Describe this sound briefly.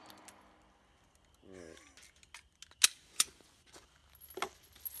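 Handgun fire at steel plate-rack targets.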